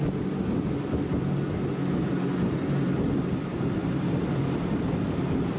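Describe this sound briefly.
Four Mercury 400 hp outboard engines running at speed on a catamaran center console, a steady engine drone under the rush of wind on the microphone and hull spray.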